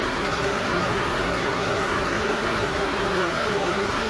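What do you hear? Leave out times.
Kawasaki ZX150 (Ninja 150 RR) two-stroke single-cylinder engine held flat out at top speed, its note steady and unchanging, with heavy wind rush over the microphone.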